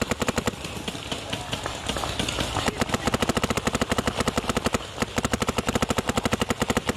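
A fast, even train of sharp pops, about eleven a second, keeping up without a break.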